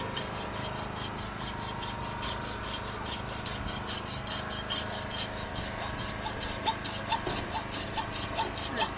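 Hacksaw sawing metal in quick, even back-and-forth strokes, about five a second, as a machine's gear housing is cut through.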